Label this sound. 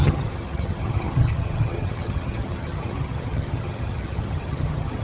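wind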